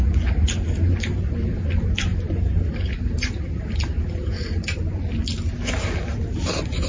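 Close-miked chewing of a mouthful of rice and tomato stew, with irregular wet mouth clicks and smacks one or two a second, a cluster of them about six and a half seconds in, over a steady low hum.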